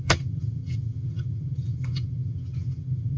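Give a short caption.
Tarot cards being handled and laid down on a cloth-covered table: a few light swishes and taps.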